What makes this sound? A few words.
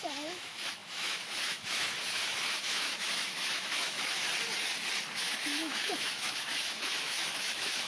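leaves rustling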